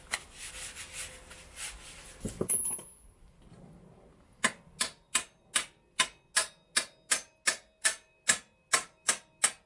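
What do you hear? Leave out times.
A mallet tapping the rear axle end of a Yamaha TDM 850 motorcycle.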